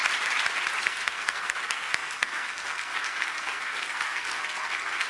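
Audience applauding, many hands clapping at once; it starts abruptly and eases off slightly toward the end.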